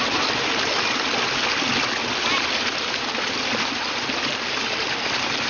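Small creek cascading over rocks in a little step of falls: a steady rush and splash of running water.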